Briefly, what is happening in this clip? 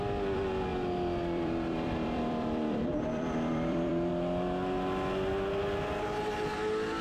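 Late Model Stock car's V8 engine heard from inside the cockpit at racing speed.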